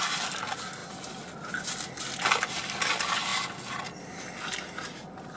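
Irregular crinkling, rustling and small clicks of fast-food wrappers and packaging being handled.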